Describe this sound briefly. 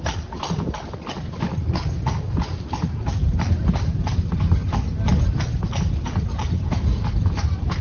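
Carriage horse's hooves clip-clopping in a steady, even rhythm on paving stones as the carriage moves along, with a low rumble underneath.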